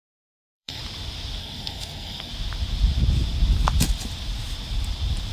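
Silence for about a second, then wind buffeting the microphone outdoors, the rumble growing stronger partway through, over a steady high-pitched drone, with a few faint clicks.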